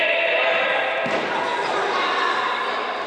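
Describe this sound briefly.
Children's voices shouting and calling across an echoing sports hall, with the thuds of a football being kicked and bouncing on the wooden floor.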